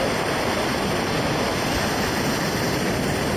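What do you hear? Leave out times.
Sea surf breaking and washing over rocks and a pebbly beach in a steady rush, with wind on the microphone.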